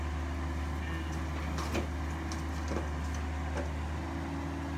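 Kobelco SK135SR excavator's diesel engine running steadily while a bucketload of dirt and rubble is dumped into a dump truck's bed, with three knocks of debris landing, the loudest about two seconds in.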